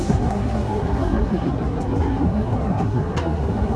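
JR East E235-series Yamanote Line train running, heard inside its rear cab: a steady low rumble of wheels on rail, with a few faint clicks in the second half.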